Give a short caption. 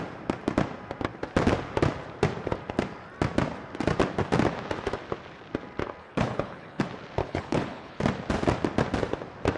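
Aerial fireworks show.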